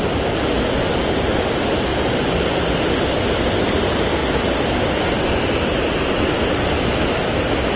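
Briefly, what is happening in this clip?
Water pouring over a low dam spillway into the river below: a steady rushing noise.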